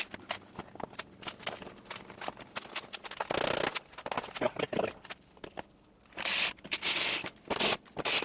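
Parts and hardware being handled by hand: scattered clicks and scrapes, with a few short rasping, tearing bursts, the loudest about three and a half seconds in.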